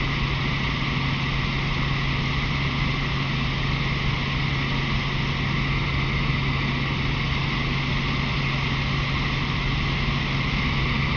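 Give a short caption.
Helicopter engine and rotors droning steadily, heard from inside the open, doors-off cabin, with a constant low hum under a rush of air noise.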